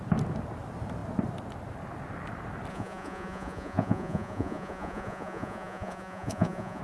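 Aerial firework shells bursting at a distance: about half a dozen dull booms at uneven intervals, over a steady low background noise.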